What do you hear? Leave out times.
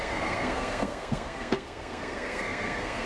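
PATCO rapid-transit train running, heard from inside the car: a loud, steady rumble of the wheels on the rails with irregular clicks over the rail joints.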